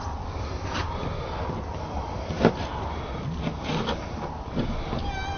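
A knife cutting and scraping through a raw lamb carcass and the meat being pulled apart by hand: faint slicing and rubbing with a few small clicks. Near the end comes a short high-pitched animal call.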